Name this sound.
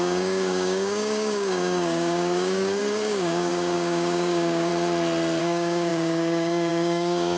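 chainsaw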